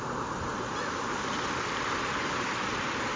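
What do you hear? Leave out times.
Steady outdoor background noise of flowing river water, with a few faint high bird calls.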